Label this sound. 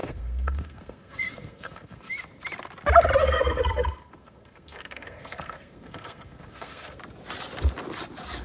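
turkey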